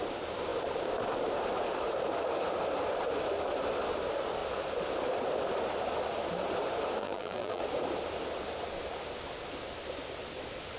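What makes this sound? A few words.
sea waves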